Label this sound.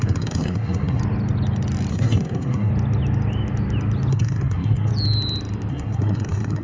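bird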